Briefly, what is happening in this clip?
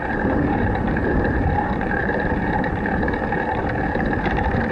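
Bicycle riding noise picked up by an action camera clamped to the handlebar with no protective housing: a steady rumble of road vibration and tyres, with wind buffeting the bare microphone.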